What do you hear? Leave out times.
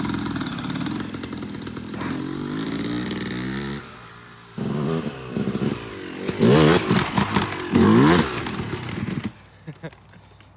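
Yamaha YZ250X two-stroke dirt bike engine: a few clicks and knocks.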